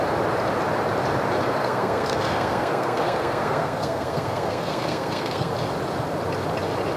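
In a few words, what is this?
turkey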